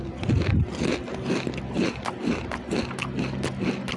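Close-up crunching and chewing of Lay's Stax truffle-flavoured potato crisps: an uneven run of sharp crunches, several a second.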